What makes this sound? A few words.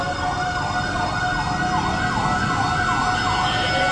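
siren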